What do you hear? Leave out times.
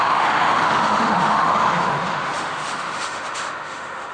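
A vehicle passing by on a road.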